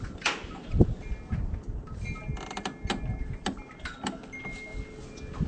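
Gusty wind buffeting the microphone as an uneven low rumble, with scattered knocks and clicks and a few brief high tones.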